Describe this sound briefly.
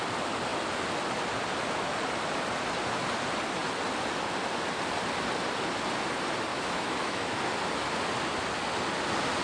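Rocky mountain stream rushing over boulders in small cascades.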